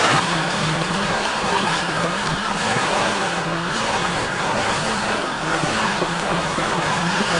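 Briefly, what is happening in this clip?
Boat engine running with a steady low drone under wind and water noise.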